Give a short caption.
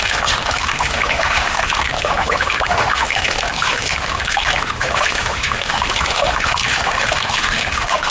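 Small stream of water trickling over a mossy rock ledge into a shallow pool: a steady trickle with many small splashes.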